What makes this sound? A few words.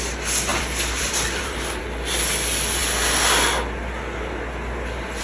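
blowing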